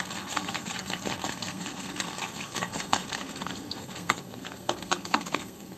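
Semogue 2000 boar-bristle shaving brush swirled in a bowl of shaving soap lather, making faint, irregular wet clicks and crackles. A few drops of water have just been added and are being worked in to even out the lather.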